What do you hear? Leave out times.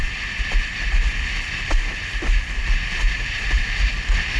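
Wind buffeting a GoPro's microphone while a windsurf board planes across choppy water, its hull hissing over the surface.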